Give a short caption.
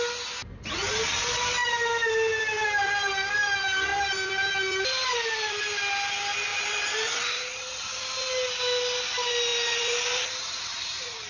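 Compact trim router running at high speed while routing a chamfer along the edge of a pine board, a steady high whine whose pitch wavers as the bit takes load.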